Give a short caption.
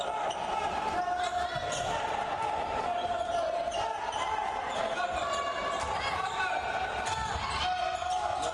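A handball bouncing on a wooden sports hall floor, with spectators' voices echoing around the hall.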